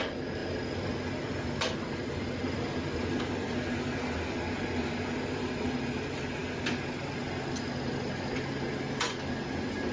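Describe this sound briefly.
Steady running noise of a bagasse (sugarcane waste) dryer's electric motor and conveyor, with a constant low hum.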